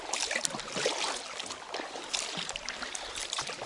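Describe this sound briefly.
Double-bladed paddle dipping into calm river water beside an inflatable kayak.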